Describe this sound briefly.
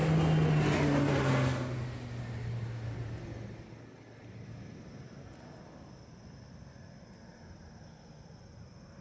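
Crop-dusting airplane's propeller engine making a low pass overhead.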